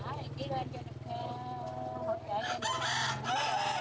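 A rooster crowing once, a call of about a second that comes near the end and is the loudest sound, over a steady low hum.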